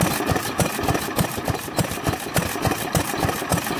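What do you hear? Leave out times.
Vintage Sekiya Nouki "Best Engine" kerosene-fuelled stationary engine running steadily, with an even, rapid beat of firing and valve-gear clatter.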